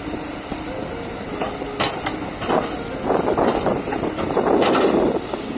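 SANY SY140C crawler excavator running as its bucket digs into the river's edge and lifts clear. In the second half comes a rushing splash of water and wet sand pouring off the bucket, loudest near the end.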